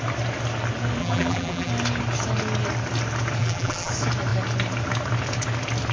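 Pot of soup with leafy greens at a rolling boil: a steady bubbling with many small pops, over a low steady hum.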